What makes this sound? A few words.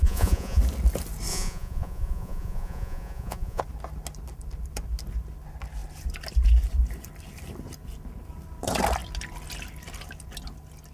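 water dripping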